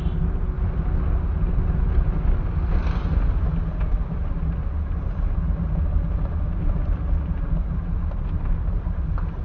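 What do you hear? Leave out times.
Steady low rumble of a car's engine and road noise while driving, picked up by a dashcam's microphone.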